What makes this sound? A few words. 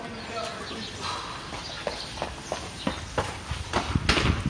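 footsteps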